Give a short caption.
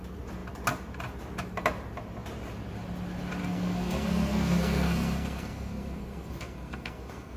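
A few sharp clicks and rattles of wiring and plastic connectors being handled and unplugged inside an inverter welder.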